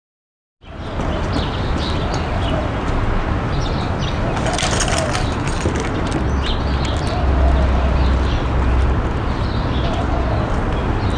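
Park ambience fading in after a second of silence: birds chirping over a steady low rumble. About four and a half seconds in comes a single sharp knock, the loudest sound, with a smaller knock a second later.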